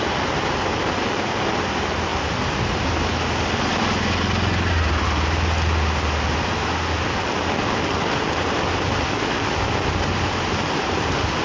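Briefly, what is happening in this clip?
Heavy tropical rain pouring onto a wet street, a dense, steady hiss.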